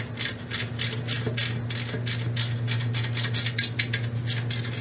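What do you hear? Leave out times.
A hand screwdriver driving bolts into the brackets of an aluminium extrusion frame.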